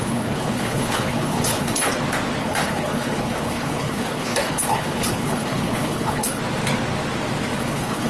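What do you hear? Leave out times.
Scattered light metallic clicks and clinks as the valves and parts of a Chevy 350 cylinder head are handled and worked in their guides, over a steady background hum.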